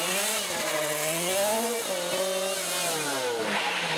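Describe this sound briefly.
Rally car engine driven hard as the car passes and pulls away.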